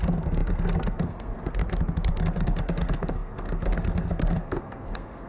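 Rapid typing on a computer keyboard, a quick run of key clicks that stops about four seconds in.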